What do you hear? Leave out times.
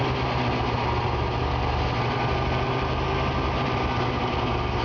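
Snowmobile engine running steadily under way, heard from on board the machine, its pitch shifting slightly now and then.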